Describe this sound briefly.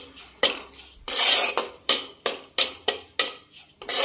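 A metal spatula scraping and stirring semolina (suji) as it roasts in ghee in a kadai, on the way to suji kheer.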